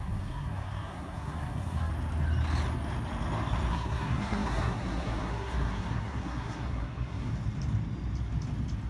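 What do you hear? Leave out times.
Heavy diesel trucks driving past. Their deep engine notes rise and drop in steps as they change gear.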